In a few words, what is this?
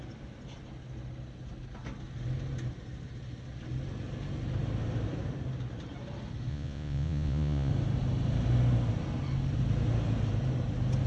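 SUV engine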